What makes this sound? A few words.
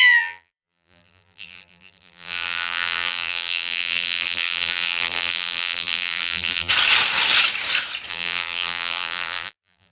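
sound effects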